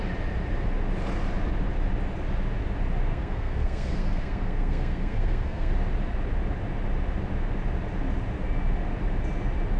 Valpy St, Reading, UK - JM Art Gallery, Reading Museum
Ten minute meditation in the John Madjeski Art Gallery at Reading Museum. School children chat in the room next door then begin to leave, a member of museum staff sits in silence, glued to her iPad, until a visitor arrives and asks questions (spaced pair of Sennheiser 8020s with SD MixPre6)